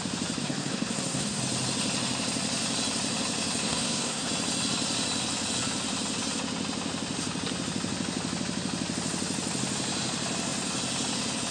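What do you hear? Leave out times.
Sawmill band saw running steadily and cutting through a log of waru (sea hibiscus) wood: a loud mechanical noise with a fast pulse underneath, brightening into a harsher hiss a few times.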